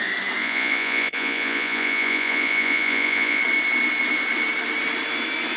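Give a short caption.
Electric stand mixer running, its wire whisk beating cake batter in the bowl.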